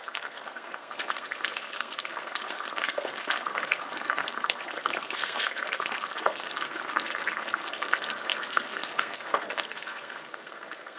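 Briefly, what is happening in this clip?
Thick, red tteokbokki sauce of gochujang and chilli simmering around whole rice cakes in an electric pan, bubbling with many small pops. At times a wooden spatula stirs and scrapes through it.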